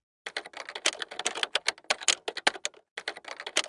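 Rapid typing on a keyboard, a quick irregular run of key clicks. It starts about half a second in, pauses briefly near the three-second mark, then goes on.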